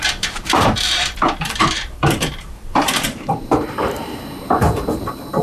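Footsteps and knocks of someone climbing a wooden folding attic ladder and stepping onto a plywood attic floor: a string of irregular thumps, the loudest about half a second in.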